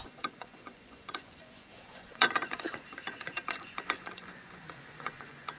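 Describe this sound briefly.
Ratchet wrench clicking as the brake caliper bracket bolts are turned, among sharp clinks and knocks of metal tools and parts.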